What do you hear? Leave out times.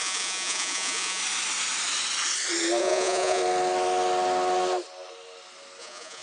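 Steam locomotive venting steam with a loud steady hiss.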